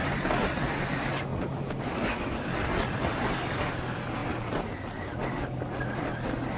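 Honda Shadow 125's small V-twin engine running at a steady cruising speed, with wind buffeting the microphone over it.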